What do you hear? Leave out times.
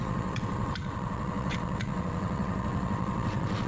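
Steady, loud machine hum with an even, unchanging pitch.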